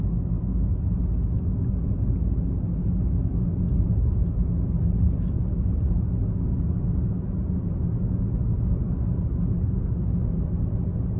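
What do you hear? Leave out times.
Steady low rumble of a car's engine and tyres heard from inside the cabin while driving.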